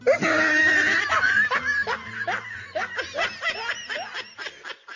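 Loud, high-pitched laughter: a sustained shriek of a laugh, then a run of quick 'ha-ha' pulses that fade out toward the end.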